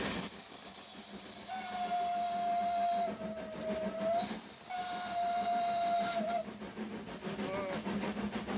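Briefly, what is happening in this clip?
Krauss steam tramway locomotive FP 4 "Rimini" running with a steady clatter of fast regular beats, heard close up from its cab.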